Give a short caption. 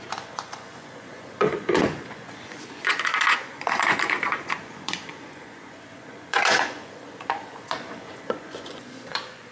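Plastic Greek-yogurt strainer container being handled: irregular clicks and knocks of its clip-on lid and plastic parts set on and pressed against a counter.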